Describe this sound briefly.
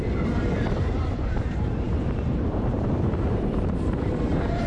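Wind buffeting the ride-mounted camera's microphone as a swinging fairground thrill ride carries it through the air, a steady low rumbling rush. Faint voices and fairground noise sit underneath.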